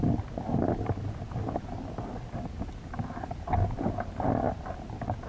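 Muffled underwater noise heard through a waterproof camera housing: irregular low rumbling swells of water movement with a few sharp clicks and knocks.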